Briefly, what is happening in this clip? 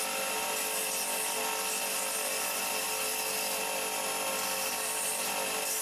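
Belt grinder running with a wooden knife-sheath blank held against the belt: a steady motor whine under a sanding hiss that swells in stretches as the wood bears on the belt.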